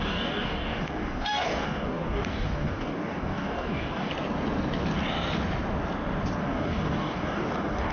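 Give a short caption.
Wind and road noise on an action camera's microphone while riding a bicycle through city traffic: a steady low rumble with a few brief, sharp higher sounds over it.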